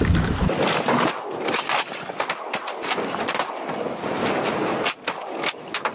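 Shotguns from at least two hunters firing a rapid, irregular string of many shots at a passing flock of ducks. A low rumble comes first, before the shots start in earnest about half a second in.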